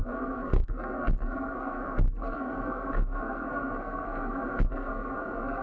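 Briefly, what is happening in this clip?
Handlebar-mounted camera on a moving bicycle: a steady hum of riding, with sharp knocks and rattles as the bike jolts over bumps in the road surface, fewer and further apart as the ride goes on.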